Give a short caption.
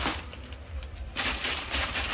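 Leaves and vines being handled, rustling and crinkling in irregular bursts, over a low steady rumble.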